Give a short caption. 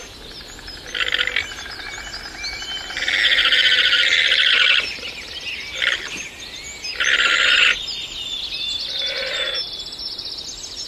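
Llamas calling.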